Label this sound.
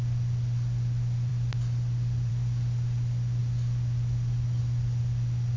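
hum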